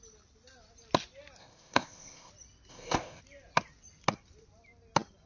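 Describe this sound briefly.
A large machete-style knife chopping through raw chicken feet onto a wooden log chopping block.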